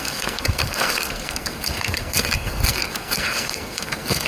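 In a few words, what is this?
digging tool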